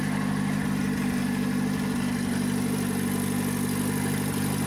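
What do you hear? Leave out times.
Turbocharged car engine idling steadily just after being started, with an even, unchanging note.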